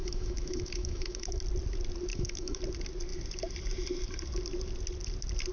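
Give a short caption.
Underwater ambience heard through a submerged camera: a steady, muffled rumble and hum with constant faint crackling clicks.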